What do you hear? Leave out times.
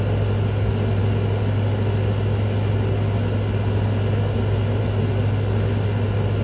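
Steady mechanical hum of a running appliance, with a strong low drone and a few faint clicks over it.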